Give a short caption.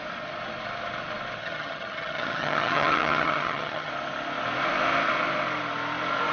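2003 Toyota Camry's 2.4-litre 16-valve VVT-i four-cylinder engine idling.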